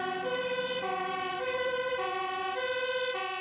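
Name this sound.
siren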